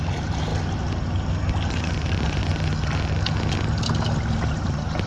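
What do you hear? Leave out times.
Mercury outboard motor on a small houseboat running steadily: an even low hum.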